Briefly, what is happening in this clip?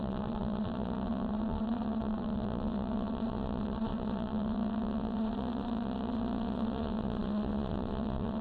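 Quadcopter drone's electric motors and propellers buzzing steadily in flight, heard close up through the onboard camera's microphone. The pitch wavers slightly as the motors change speed.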